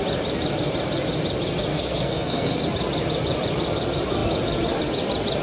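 Steady background din of a busy exhibition hall, with a rapid high-pitched beeping that fades out near the start.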